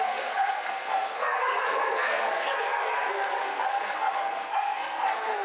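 A dog barking and yipping over the talk of people around the ring.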